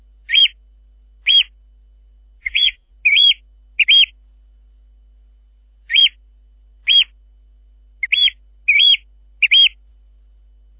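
Eurasian oystercatcher calling: a run of five short, high, piping calls, then after a pause of about two seconds the same run of five again, as in a looped recording.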